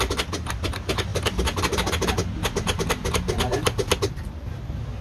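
A fast, even run of sharp clicks, about eight a second, that stops about four seconds in, over a low steady hum.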